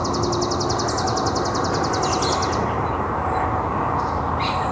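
A fast, high-pitched trill of rapid, evenly spaced pulses from a small animal outdoors. It lasts about three seconds and then stops, over a steady low background rumble.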